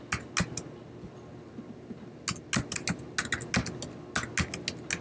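Typing on a computer keyboard: a few keystrokes, a pause of about a second and a half, then a quicker run of keystrokes.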